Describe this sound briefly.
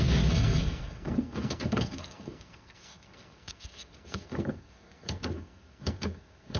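1974 Pontiac Firebird Formula 400's 400 V8 on a cold start.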